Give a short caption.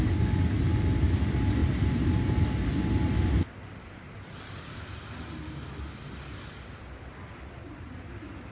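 Jet airliner cabin noise, a Boeing 787: a loud steady rumble of engines and rushing air with a faint steady whine.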